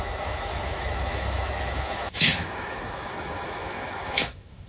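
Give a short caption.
A handful of sharp clicks.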